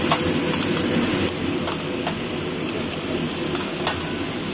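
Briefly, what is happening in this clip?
Chicken wings and ginger slices frying in hot oil in a pan: a steady sizzle with scattered small pops.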